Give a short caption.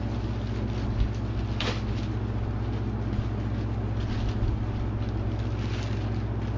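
Plastic bubble-wrap bags crinkling and rustling in brief, irregular crackles as model horses are unwrapped from them, over a steady low hum.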